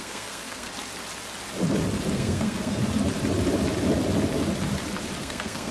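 Steady rain with scattered drops ticking; about one and a half seconds in, a low rumble of thunder comes in suddenly, rolls for a few seconds and slowly fades.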